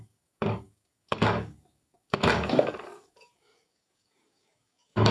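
Five dull thunks and knocks, the middle one longer, from a ceiling fan's cast-aluminium BLDC motor housing being handled, turned and pressed while its cover is worked loose.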